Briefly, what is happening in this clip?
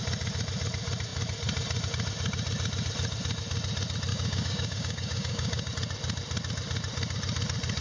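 Harley-Davidson FXSB Breakout's air-cooled V-twin engine idling steadily, with an even low pulse and no revving.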